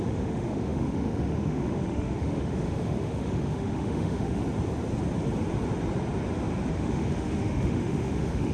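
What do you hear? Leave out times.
Surf breaking along a sandy beach, a steady low rumble of waves with wind blowing on the microphone.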